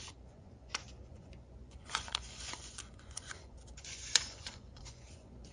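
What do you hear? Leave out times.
Close handling of origami paper. Faint scratches of a felt-tip pen drawing on paper give way to rustling and crinkling of folded paper, with several sharp clicks and taps.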